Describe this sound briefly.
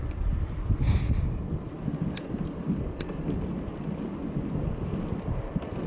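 Wind buffeting the microphone of a bicycle in motion, over a steady low rush of riding, with a few scattered sharp clicks and rattles.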